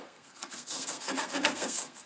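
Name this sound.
rubbing pad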